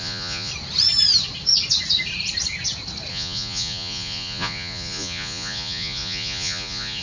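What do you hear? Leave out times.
Forest ambience of wild birds: many short chirps and whistles over a steady high-pitched tone.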